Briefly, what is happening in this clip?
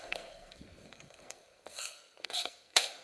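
Footsteps and knocking gear on a bare hard floor.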